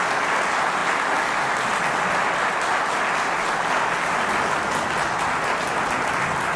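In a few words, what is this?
applause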